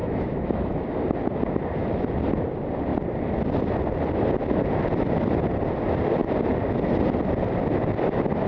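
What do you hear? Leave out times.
Wind rushing and buffeting over a helmet-mounted Contour +2 action camera's microphone as a skier descends a run.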